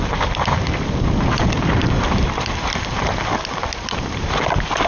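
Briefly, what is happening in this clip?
Mountain bike descending a rough, rocky dirt singletrack at speed, heard from a helmet camera: a continuous rush of wind and tyre noise over loose rock and gravel, full of rattles and knocks from the bike.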